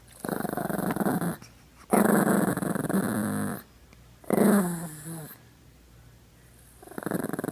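Chihuahua growling four times, each growl about a second or more long with short pauses between, the third sliding down in pitch at its end.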